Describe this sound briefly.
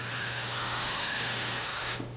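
Marker drawing on a sheet of paper: a few light clicks from handling the pen and paper.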